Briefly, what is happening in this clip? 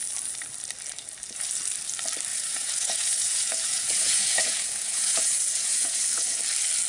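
Sliced onions and curry leaves sizzling in hot oil in a clay pot, stirred with a ladle that clicks and scrapes against the pot.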